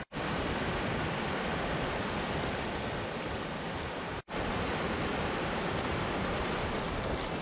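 Steady rushing of a river flowing over rocks, cut off twice by a split-second gap of silence, with a faint short click near the end.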